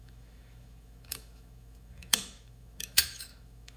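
Snap-ring pliers clicking and clinking against metal inside a rear brake caliper's piston bore as they grip and pull out the snap ring that holds the spring and washers. Four sharp clicks, the loudest about two and three seconds in.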